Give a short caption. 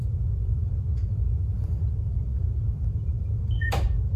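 Low, steady rumbling drone from an analog-horror video's soundtrack.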